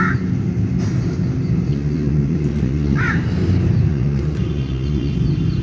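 Two short animal calls, one near the start and one about three seconds in, over a steady low background rumble.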